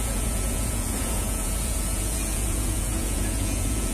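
75 kW Artes permanent-magnet air compressor running steadily on its replacement frequency inverter, holding a constant 6.6 kg pressure: a loud, even low hum with a high hiss over it.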